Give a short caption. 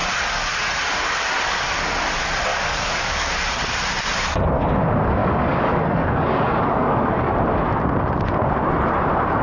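Storm wind rushing over a phone microphone.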